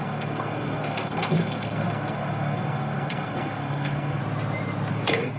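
Boat motor running steadily as a low hum, with a few light clicks and rattles about a second in and one sharp click near the end.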